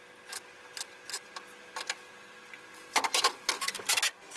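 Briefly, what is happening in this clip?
Electric arc welding on a car's bare steel floor pan, tack and stitch welds for floor reinforcement.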